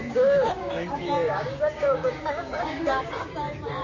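People talking, with chatter that has no clear words.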